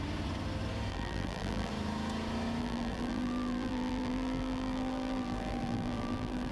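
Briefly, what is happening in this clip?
Off-road race truck engine running hard at speed, heard from on board the truck.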